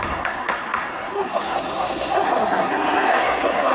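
Five quick hand claps close to the microphone in the first second, about four a second, followed by a murmur of voices in a large hall.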